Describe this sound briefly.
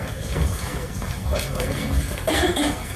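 Indistinct low voices over a steady low rumble of room and stage noise.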